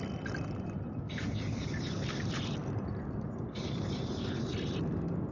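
Daiwa Luvias spinning reel being wound in two spurts of about a second and a half each, a faint fine whirring from the turning reel.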